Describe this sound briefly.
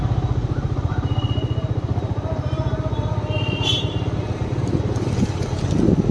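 Motor vehicle engine running steadily with a fast, even low pulse.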